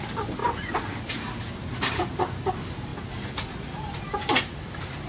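Chickens clucking in short, scattered calls, with a few sharp knocks, the loudest about four seconds in.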